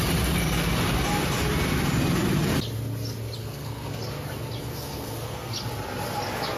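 Steady street traffic noise with a low rumble, which cuts off abruptly about three seconds in. A much quieter ambience follows, with faint bird chirps.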